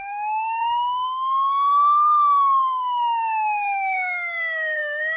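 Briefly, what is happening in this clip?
Police siren wailing.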